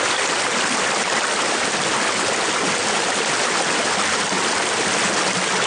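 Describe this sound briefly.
Shallow river water rushing and splashing over rocks in a small rapid: a steady, even rush of water.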